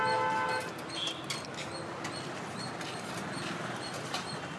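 Street traffic noise with a vehicle horn honking for under a second at the start, then a steady hum of traffic with a few light knocks.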